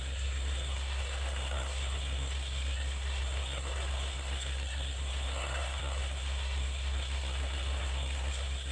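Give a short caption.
Rockford metal lathe running steadily with a strong low hum, and the hiss of a torch flame over it, as a splined steel shaft end spinning in the chuck is heated to anneal it soft.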